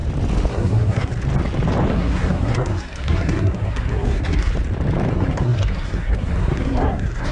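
Wind buffeting the microphone of a body-worn camera during cross-country skiing: a loud, steady low rumble that lets up briefly about two and a half seconds in, with the skis gliding over crusty snow underneath.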